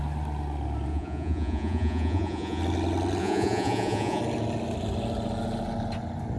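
Performance Jeep Grand Cherokee's V8 running as it drives off at low speed, its engine note rising about two and a half seconds in as it pulls away and then easing.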